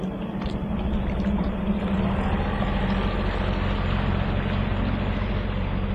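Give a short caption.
A small boat's engine running steadily.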